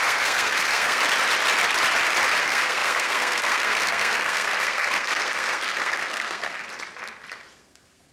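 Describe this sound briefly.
Audience applauding in an auditorium.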